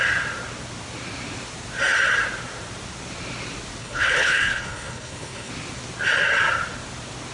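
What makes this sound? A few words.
breathing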